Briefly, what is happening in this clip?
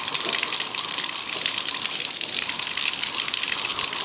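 Water from an outside tap running at full flow into a weir flow cup and gushing out through the cup's slot, a steady rushing splash; the cup reads roughly 14 to 16 litres per minute.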